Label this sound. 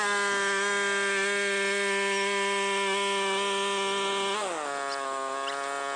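sawmill engine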